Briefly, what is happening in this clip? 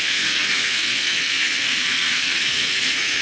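Steady rushing hiss of wind and road noise while riding a motorcycle at speed, wind buffeting the action camera's microphone, with only a faint engine note beneath it.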